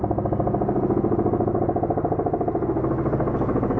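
Low-flying military helicopter overhead: a loud, steady, rapid chop from the rotor blades over a deep engine drone.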